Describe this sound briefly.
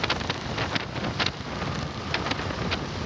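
Wind buffeting the microphone over the running noise of a motorcycle tricycle on the move.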